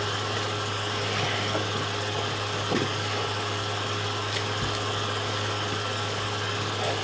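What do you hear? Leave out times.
Steady low electrical hum with a few faint clicks.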